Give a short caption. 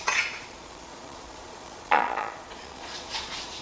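Kitchen handling sounds around a stainless steel saucepan: a few light clicks and short scratchy rattles as a spice jar is handled.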